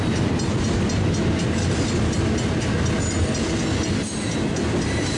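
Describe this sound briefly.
Double-stack intermodal freight cars rolling past a grade crossing, their steel wheels clattering steadily over the rails. The crossing's mechanical bell rings throughout.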